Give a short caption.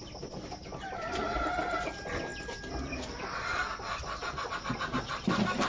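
Chickens clucking on and off, with several sharp knocks in between.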